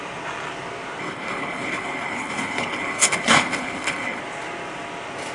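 Small connectors and test leads being handled on a bench: one sharp click about halfway through, with a few faint clicks before it and again near the end.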